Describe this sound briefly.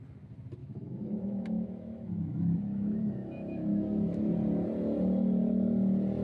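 Mitsubishi Strada's four-cylinder common-rail turbodiesel being revved.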